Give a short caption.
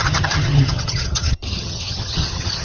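Aerosol spray-paint can spraying in long hissing passes.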